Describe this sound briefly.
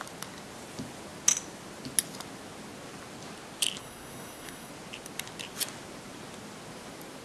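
Steel tweezers working in a brass lock cylinder's pin chambers, drawing out the hard serrated driver pins one by one: faint, scattered metallic clicks and ticks at irregular intervals.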